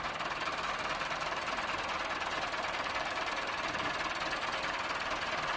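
Tractor engine running steadily, a rough, even mechanical noise.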